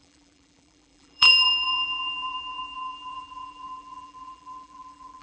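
A metal meditation bell struck once, about a second in. It rings on with a clear tone that wavers and fades slowly, still sounding at the end.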